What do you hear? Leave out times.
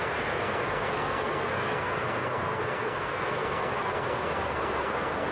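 City road traffic: cars driving along a busy street, a steady, even noise without distinct events.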